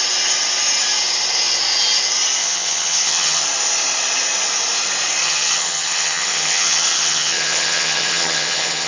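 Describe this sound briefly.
Table saw running and cutting wooden boards, its sound shifting as each board is fed through the blade.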